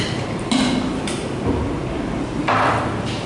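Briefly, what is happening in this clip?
Drinking from a plastic water bottle.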